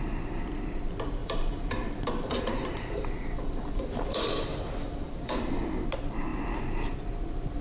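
Irregular small clicks, taps and faint scraping of a pop filter's clamp being fitted and tightened onto a microphone shock mount, with one sharper click about four and a half seconds in.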